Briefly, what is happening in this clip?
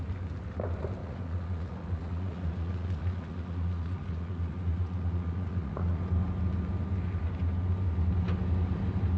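Chevy 2500HD pickup's 6.0-litre V8 running at low speed as it backs a travel trailer, a steady low drone that grows slowly louder as it comes closer. A few faint knocks ride on top of it.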